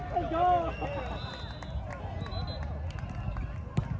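Several people's voices calling out and talking, loudest in the first second. Near the end comes a single sharp smack, the loudest sound, typical of a volleyball being struck.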